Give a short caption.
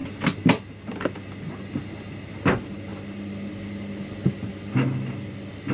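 Boat refrigerator's door opened, things inside handled, and the door shut again.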